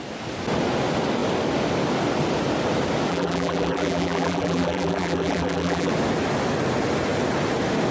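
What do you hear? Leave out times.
Waterfall rushing in heavy flow after monsoon rain.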